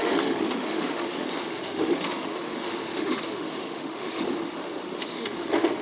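Running noise of a local electric train heard from inside, just behind the driver's cab: a steady rumble of wheels on rail, with light clicks now and then.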